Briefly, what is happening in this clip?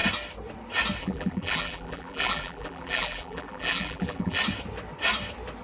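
Armstrong Siddeley diesel engine being turned over by hand to start it.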